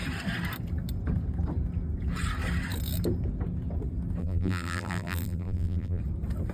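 Spinning reel being cranked in short spells while fighting a big fish on a bent rod, heard as a scraping whir that comes and goes about every two and a half seconds over a low steady rumble.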